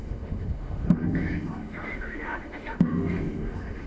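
Jugger timekeeping drum struck twice, about two seconds apart, each beat a sharp knock with a short low ring, counting off the game's stones; players' shouts in between.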